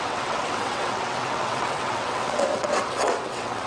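Steady hiss of breeze on a clip-on microphone, with a chef's knife cutting through a lemon and tapping lightly on a wooden cutting board a few times about two and a half seconds in.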